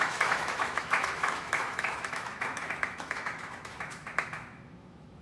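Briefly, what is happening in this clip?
Audience applauding.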